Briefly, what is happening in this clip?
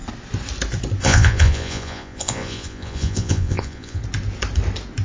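Typing on a computer keyboard: irregular key clicks.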